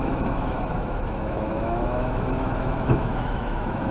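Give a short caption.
Ural truck's engine running steadily at low revs as the loaded truck reverses slowly onto a barge ramp.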